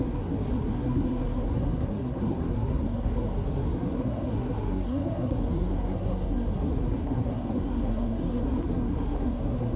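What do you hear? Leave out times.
Steady cabin noise of a Boeing 737 MAX 8 in flight, heard from a window seat beside the wing: the CFM LEAP-1B turbofan and rushing air make a constant rushing drone with a steady hum underneath.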